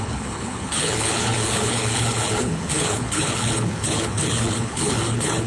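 A handheld electric engraving pen buzzing and scratching against a steel bandsaw blade in a string of short spurts as letters are cut into it.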